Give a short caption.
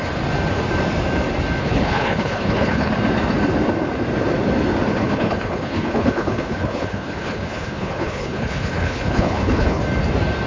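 Autorack freight cars of a Union Pacific train rolling past on the rails: a steady rumble and rattle of steel wheels on track, with a thin steady high ring above it.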